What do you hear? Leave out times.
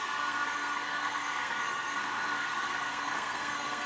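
Bosch Professional GHG 23-66 heat gun running at full airflow and full power, drawing about 2300 watts: a steady blowing rush with a thin steady whine.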